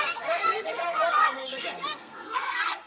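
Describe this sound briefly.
Many children's voices shouting and cheering over one another, high-pitched and continuous.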